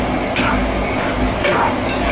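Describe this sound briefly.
Chopsticks clicking and scraping against a small saucepan as noodles are stirred in it.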